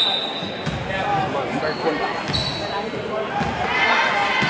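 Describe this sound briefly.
A basketball bouncing on a hardwood gym floor as it is dribbled, under steady crowd chatter and players' calls that echo in the gym.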